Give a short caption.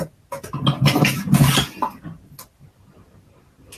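Sheets of paper and cardstock rustling and sliding across a craft mat.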